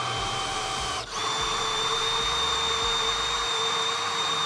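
Milwaukee cordless drill boring a hole through an aluminum plate: a steady motor whine that starts slow, dips briefly about a second in, then runs on at a higher pitch.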